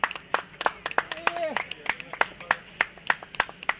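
A small group of people clapping: quick, uneven hand claps, several a second, with a short shout of a voice about midway.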